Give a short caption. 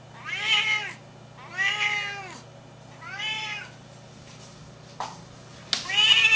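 Siamese–Himalayan cross cat meowing loudly.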